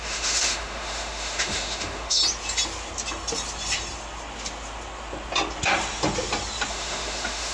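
Handling sounds of a tire being lubed and set onto a wheel rim on a tire-changing machine: scattered rubbing, scraping and light knocks, with one sharp knock about five and a half seconds in as the tire and mounting head are seated.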